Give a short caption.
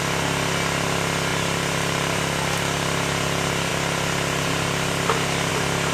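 A steady, unchanging mechanical drone: several held tones over a constant hiss.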